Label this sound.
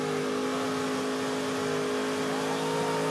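car engine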